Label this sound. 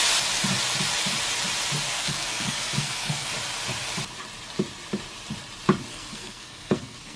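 frying pan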